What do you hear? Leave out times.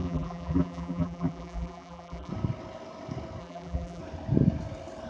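Tractor engine running under load, driving the beaters of a rear-discharge spreader that throws chopped silage onto a pile: a steady mechanical whine over irregular low rumbling.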